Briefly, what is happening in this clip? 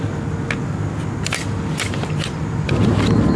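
Colt AR-15 carbine being handled to clear a jam: the magazine comes out and the action is worked, giving a dozen or so sharp metallic clicks and clacks at irregular intervals.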